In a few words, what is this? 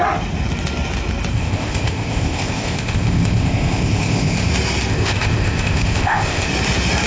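firework fountain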